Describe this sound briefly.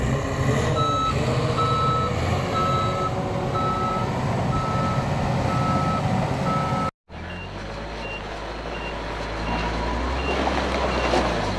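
A heavy diesel machine's reversing alarm beeping steadily over its running engine.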